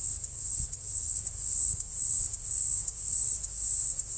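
A steady, high-pitched insect chorus with a faint regular pulse, over an uneven low rumble of wind on the microphone.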